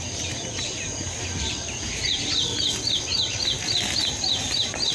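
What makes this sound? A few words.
bird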